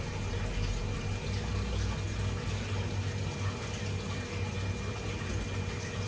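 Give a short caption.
Steady running water with a low, constant machine hum.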